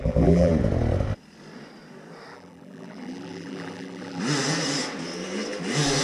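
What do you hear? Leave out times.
KTM TPI two-stroke enduro motorcycle engines revving on a trail ride, the pitch rising and falling with the throttle.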